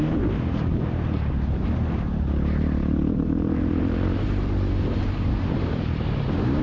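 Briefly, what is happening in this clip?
Motocross bike engine heard from an onboard camera, revving up and dropping back several times as the rider races round the track and works the throttle through straights and corners.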